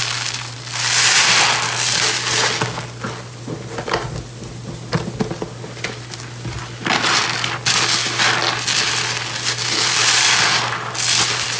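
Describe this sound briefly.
A soapy sponge being squeezed and wrung out in a sink of sudsy water.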